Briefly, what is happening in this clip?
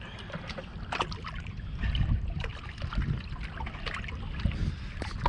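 Water lapping and splashing at shoreline rocks, with small splashes from a striped bass held by the tail in the shallows as it is revived before release. A steady low wind rumble on the microphone runs underneath.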